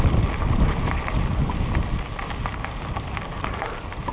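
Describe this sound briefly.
Wind buffeting a helmet-mounted camera's microphone while a mountain bike rolls over a rocky dirt trail, with scattered clicks and rattles from the tyres and bike over stones.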